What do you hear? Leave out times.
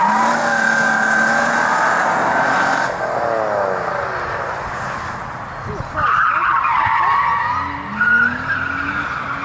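Nissan R32 Skyline sedan's engine revving up again and again as the car is slid through tight turns.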